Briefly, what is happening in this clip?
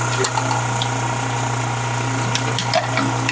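De-airing pug mill running with a steady low motor hum.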